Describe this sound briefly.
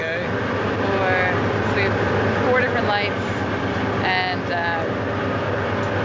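A fishing boat's engine running at a steady, even hum, with people talking indistinctly over it throughout.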